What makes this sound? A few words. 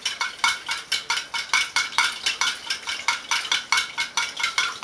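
cocktail shaker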